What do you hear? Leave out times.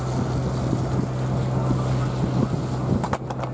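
A fishing boat's engine running steadily, a low even drone, with wind buffeting the microphone.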